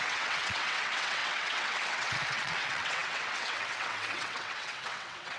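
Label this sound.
applause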